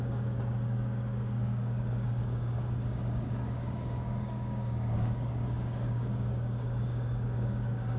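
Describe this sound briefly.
Heavy earthmoving machinery's diesel engines running steadily with a constant low hum.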